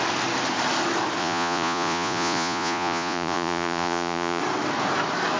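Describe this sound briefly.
A pack of 360 sprint cars' V8 engines running hard together, a dense, steady mix of overlapping engine notes whose pitches keep wavering up and down as the cars throttle through the turns.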